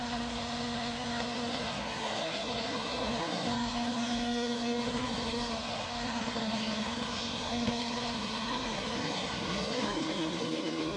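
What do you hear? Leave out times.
Homemade robotic lawn mower in a Black & Decker cordless mower body running: a steady electric motor hum of several held tones over a hiss as it drives across the grass.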